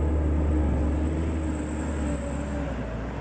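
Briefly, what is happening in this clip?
Loaded Mitsubishi Fuso Colt Diesel truck's diesel engine working hard as the truck climbs a steep dirt slope and passes close by.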